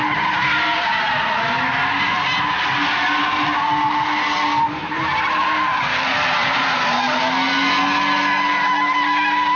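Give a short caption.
Drift car's engine revving up and held at high revs while its tyres squeal continuously through long slides.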